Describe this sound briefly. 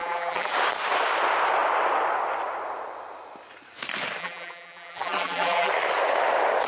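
Consumer aerial fireworks going off in a rapid series.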